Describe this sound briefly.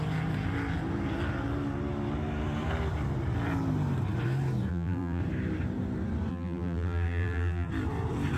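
Winged sprint car's engine running laps on a dirt oval, its pitch rising and falling again and again as it speeds up and slows through the turns.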